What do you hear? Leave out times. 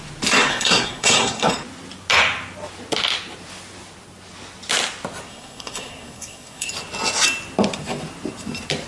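Metal tripod legs and ring clinking and tapping against each other and the workbench as they are handled and fitted together.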